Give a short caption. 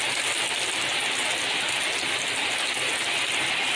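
Pieces of boiled native chicken sizzling and crackling steadily in hot oil in a pan as they fry.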